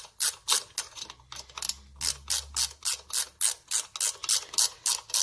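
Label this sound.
ratchet wrench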